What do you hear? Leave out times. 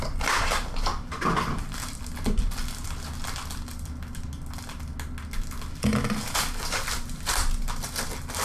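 Trading card pack wrappers being torn open and crumpled by hand: irregular crinkling and tearing of packaging throughout.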